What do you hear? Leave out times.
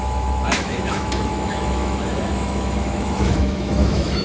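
Plastic injection moulding machine running: a steady low mechanical hum with a faint whine.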